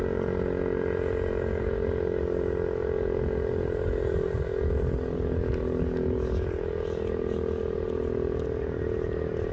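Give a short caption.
Federal Signal STL-10 tornado siren winding down after its test, its tone sliding slowly lower and fading.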